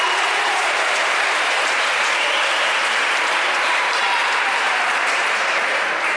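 Spectators applauding steadily after a point in a table tennis match.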